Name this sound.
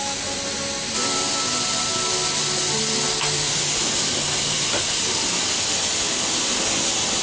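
hiss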